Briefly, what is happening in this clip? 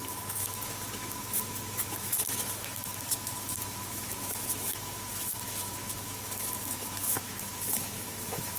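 Foil gum wrapper being folded and creased between fingers: irregular crinkles and sharp little ticks, over a faint steady hum.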